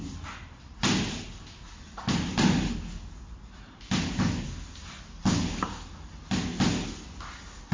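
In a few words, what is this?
punching bag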